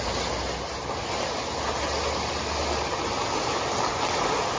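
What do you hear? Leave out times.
A cut banana plant, stalk and large leaves, dragged across dry grass and dirt.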